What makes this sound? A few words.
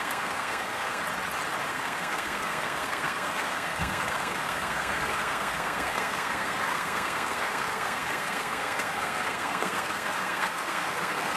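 rain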